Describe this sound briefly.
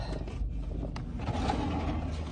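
Low rumble of a car running, heard inside the cabin, with a few light clicks and knocks.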